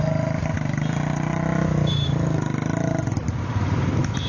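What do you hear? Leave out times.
Several motorcycles and scooters riding together, their small engines running steadily.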